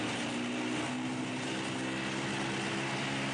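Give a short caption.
Hirth 2706 two-stroke aircraft engine running on its very first start from cold, turning a two-blade IVO propeller.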